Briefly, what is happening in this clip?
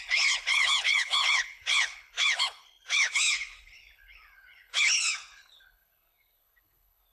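Birds calling.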